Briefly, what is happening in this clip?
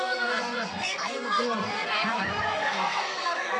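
Many young voices talking and calling out over one another in loud, continuous crowd chatter.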